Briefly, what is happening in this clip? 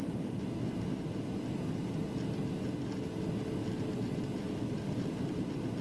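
Steady engine and airflow noise heard inside the cabin of a Boeing 737 in flight, with a faint steady tone running above it.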